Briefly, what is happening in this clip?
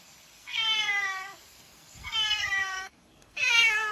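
A hungry stray cat meowing over and over, about eight drawn-out meows, each falling in pitch, with short pauses between them.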